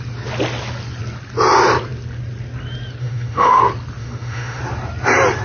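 A man breathing out hard three times, short heavy exhales about two seconds apart, winded after a hard fight with a large pintado catfish on a telescopic pole.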